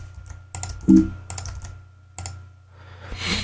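Computer keyboard keystrokes and clicks: a scattered run of light taps over a faint low hum, with one louder click about a second in, as a key is pasted into an input box and confirmed.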